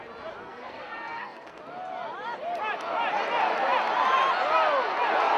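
Football stadium crowd shouting and cheering during a running play, many voices at once. It is moderate at first, then swells to loud cheering from about three seconds in as the ball carrier breaks downfield.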